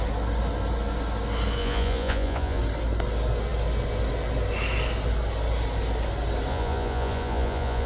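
Steady interior noise of an LIRR M7 electric railcar heard from inside its small restroom: a constant low rumble and hiss with a few faint clicks and rattles, and two brief faint squeaks.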